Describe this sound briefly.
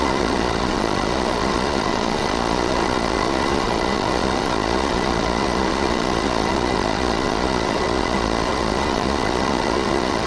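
Automatic car wash machine running over the car, heard from inside the cabin as a loud, steady rushing rumble with a thin, steady high whine above it.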